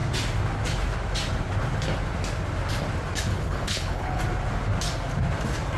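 A green chili being cut into small pieces by hand over a bowl, a kitchen knife drawn against the thumb: a crisp snick with each cut, about two a second, over a steady low rumble.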